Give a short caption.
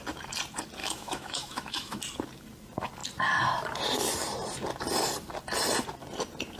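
Close-miked chewing and biting of spicy grilled vegetable skewers: crisp crunches in quick succession, with a few wetter, denser bites mixed in.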